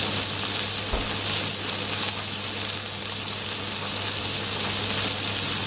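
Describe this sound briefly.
A steak and whole garlic cloves sizzling steadily in hot oil in a cast-iron skillet, with a low steady hum underneath.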